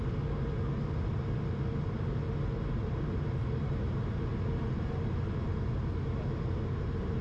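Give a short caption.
Steady cabin noise in an Airbus A220 descending on approach: the rush of airflow over the fuselage and the hum of its Pratt & Whitney PW1500G geared turbofan engines, with a faint steady whine above it.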